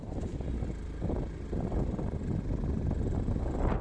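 Wind noise on the microphone of a moving motorbike, mixed with the bike's engine and road noise; it grows a little louder after the first second.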